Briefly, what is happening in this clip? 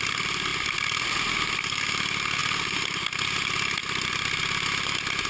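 Vintage motorcycle engines idling and running at low revs, close to the microphone, with scattered short clicks.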